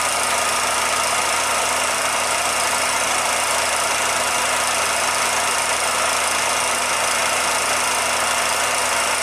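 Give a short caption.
A steady mechanical running noise: an even hiss with a few fixed hum tones, unchanging throughout.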